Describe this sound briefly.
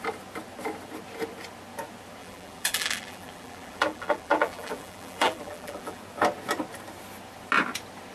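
Screws being backed out of the metal lid of an Icom IC-R7100 receiver with a Phillips screwdriver: scattered light clicks and ticks of the driver and screws.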